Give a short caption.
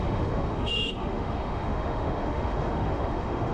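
Steady rushing wind and road noise from riding an e-bike, wind buffeting the microphone.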